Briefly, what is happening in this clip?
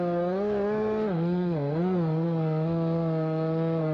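Holzfforma G366 two-stroke chainsaw, a copy of the Stihl MS361 with its revs raised to match the original Stihl's, cutting through a log at full throttle. Its pitch dips and recovers as the chain loads in the wood.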